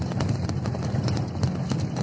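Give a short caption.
Wind rumbling on a phone's microphone, with many irregular clicks and knocks.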